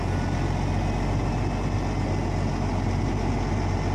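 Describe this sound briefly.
Self-loading log truck's diesel engine running steadily, powering its hydraulic knuckle-boom loader as it lifts logs off the load.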